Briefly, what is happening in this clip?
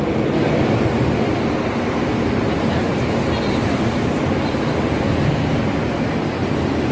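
Steady busy city street ambience: a crowd's mingled chatter over a constant wash of street noise.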